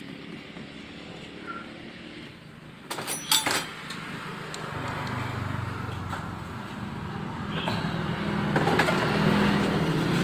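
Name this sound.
wrench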